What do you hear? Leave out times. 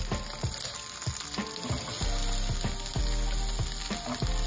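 Onion and bell pepper pieces sizzling and crackling in hot oil in a stainless steel pot, stirred with a wooden spatula.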